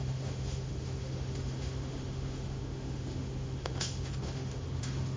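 Leaves rustling and a few sharp snaps as plants are handled and pushed through while walking in dense garden growth. A steady low hum runs underneath throughout.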